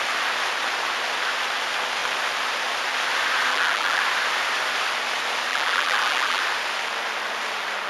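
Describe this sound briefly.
Onboard sound of an E-flite Timber RC airplane in flight: a steady hum from its electric motor and propeller under a constant rush of wind.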